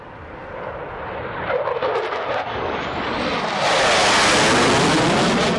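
F-16 Fighting Falcon jet making a low pass, its engine roar building steadily as it approaches, loudest as it passes overhead about three and a half seconds in, then easing as it heads away. A faint high whine rises just before the peak.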